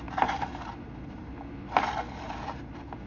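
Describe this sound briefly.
Hand-handling noises as a plastic dental model is moved.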